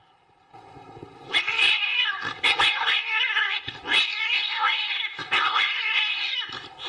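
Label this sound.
yowling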